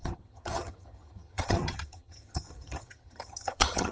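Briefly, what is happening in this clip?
Cardboard box being opened by hand: flaps pulled open and scraped against each other, with irregular short rustles and knocks.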